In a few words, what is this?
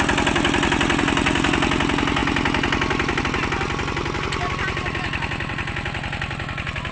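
tractor engine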